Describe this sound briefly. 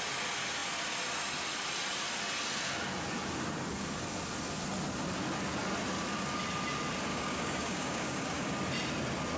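MEBOR HTZ 1200 Plus horizontal band sawmill running and sawing through a log. Spells of harsher, hissing cutting noise alternate several times with steadier running that carries a thin whine.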